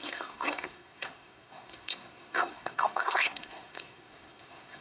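Purple glow-in-the-dark slime squelching and clicking as fingers squeeze and knead it. Irregular wet squishes and pops come thickest in the first three and a half seconds, then grow fainter.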